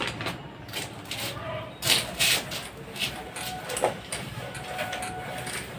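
A duster wiped across a whiteboard in a series of short, faint swishing strokes, the loudest pair about two seconds in.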